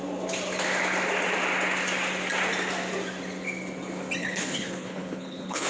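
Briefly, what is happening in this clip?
Badminton rackets striking a shuttlecock in sharp, irregular hits, with voices chattering throughout and a steady low hum.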